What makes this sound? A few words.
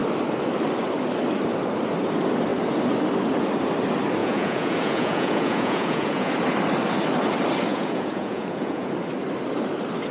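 sea waves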